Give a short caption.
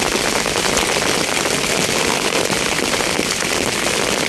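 Steady rain falling on a surface.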